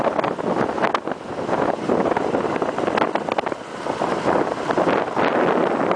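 Strong wind buffeting the microphone in uneven gusts, over the rushing noise of a moving vehicle.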